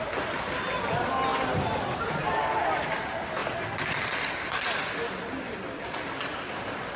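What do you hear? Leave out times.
Ice hockey rink during live play: voices calling out over crowd noise, broken by sharp knocks of puck and sticks against the boards and glass.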